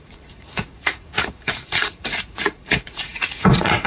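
A tarot deck being shuffled by hand: a run of crisp card slaps about three or four a second, then a louder, denser flurry of card noise near the end.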